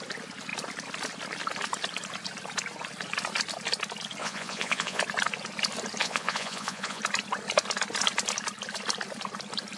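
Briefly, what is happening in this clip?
Many small snakeheads splashing at the water surface as they feed: a dense, continuous crackle of small splashes, with a steady low hum underneath.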